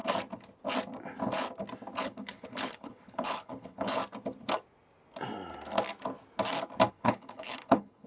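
Socket ratchet wrench clicking in repeated strokes, about one and a half a second with a short pause about halfway through, as it runs a lock nut onto a backup camera's mounting bolt.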